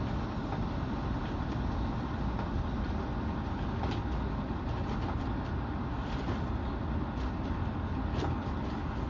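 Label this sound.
funicular car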